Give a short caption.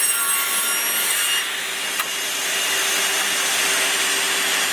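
Graule angle and mitre saw running steadily, its blade cutting through wooden boards several times.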